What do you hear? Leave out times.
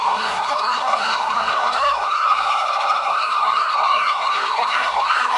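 Several fire engine sirens sounding at once, their slow rising and falling wails overlapping with fast yelps, over a low steady tone that starts and stops several times.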